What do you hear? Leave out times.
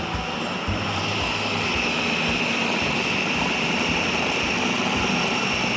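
Countertop food processor running at speed, blending soaked bulgur, onion, mint and ice water into smooth kibbeh dough, with a steady high whine.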